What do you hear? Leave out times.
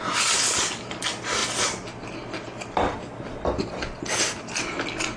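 Close-miked eating: chopsticks and a spoon clicking and scraping against ceramic bowls and plates, with chewing, in a quick irregular run of small ticks and a few louder knocks.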